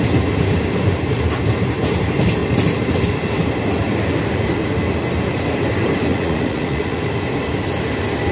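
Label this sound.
passenger train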